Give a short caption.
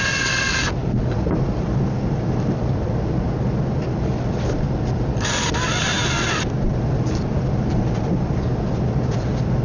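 Cordless drill driving screws through thin panels into small knobs.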